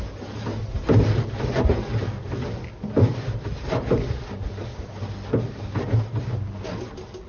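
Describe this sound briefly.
Metal-mesh scrubbing pad of a Scrub-It grill brush scraping back and forth over cold metal grill grates in repeated, uneven strokes.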